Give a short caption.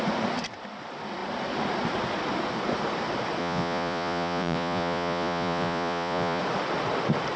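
A river running fast over rocky shallows: a steady rush of water.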